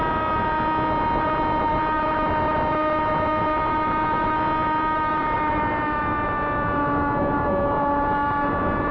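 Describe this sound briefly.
Electric motor and propeller of a Sonicmodell AR Wing RC flying wing whining steadily in flight, heard from the onboard camera with a rush of airflow.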